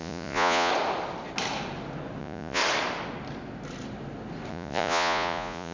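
Baseballs smacking into catchers' mitts in an indoor bullpen: five or six sharp pops about a second apart, each ringing on in the large hall.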